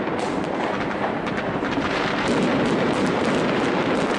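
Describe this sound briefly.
Many fireworks going off at once: rockets bursting, with crackling and banging that blend into a dense, unbroken barrage.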